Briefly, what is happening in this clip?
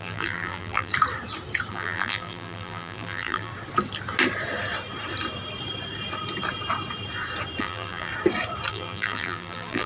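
Close-miked wet chewing and mouth clicks of a person eating rice and fish curry, with soft squishing as the rice and curry are mixed by hand on the plate.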